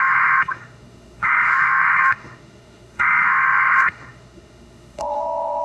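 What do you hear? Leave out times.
Emergency Alert System test signal.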